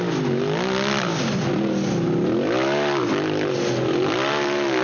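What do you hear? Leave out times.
A tube-chassis UTV's engine revving hard under load as it claws up a steep hill, the revs rising and falling over and over as the throttle is worked.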